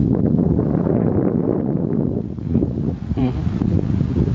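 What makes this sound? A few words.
rifle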